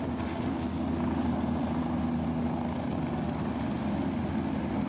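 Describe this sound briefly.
Helicopters running on a helipad: the turbine engines and rotors give a loud, steady noise throughout as the machines lift off and hover in to land.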